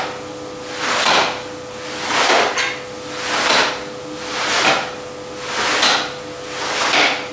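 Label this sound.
tonfa swing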